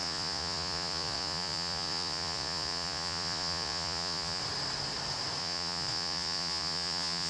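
Indoor vertical wind tunnel running with a flyer in the airflow: a loud, steady rush of air from its fans, with a constant high hiss and a low hum beneath it.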